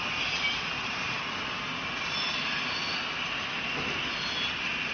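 HO-scale model train running on the layout track: a steady rolling rumble and hiss, with faint high-pitched whines coming and going.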